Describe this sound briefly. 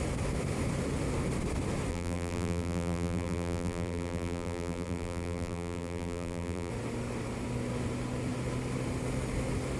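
Suzuki GSX-S1000GT's inline-four engine running at road speed with a steady drone under heavy wind rush.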